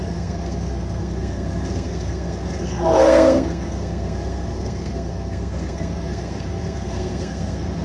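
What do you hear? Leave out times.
V/Line N class diesel-electric locomotive heard from its cab.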